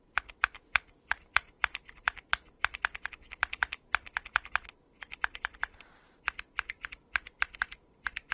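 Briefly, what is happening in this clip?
Typing on a mechanical keyboard fitted with Gateron optical tactile switches, some lubed and some stock: fast runs of key clacks with a few short pauses.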